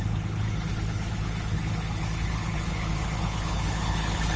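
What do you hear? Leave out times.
Road train's engine heard from inside the cab, running steadily at low speed.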